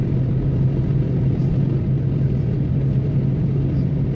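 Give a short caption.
Steady road and engine noise heard inside a car cruising at motorway speed: a constant low drone with tyre rumble, unchanging throughout.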